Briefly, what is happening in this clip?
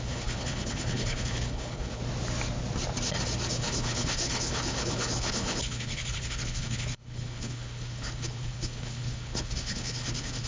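Graphite pencil scratching and rubbing on paper in repeated shading strokes, over a steady low hum.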